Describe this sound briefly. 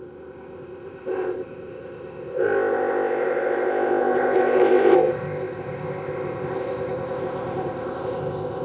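Union Pacific diesel locomotives sounding a multi-note air horn in three blasts.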